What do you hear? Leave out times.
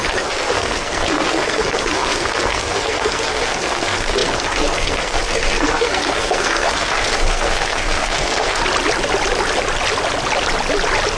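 Small meadow creek trickling and gurgling steadily.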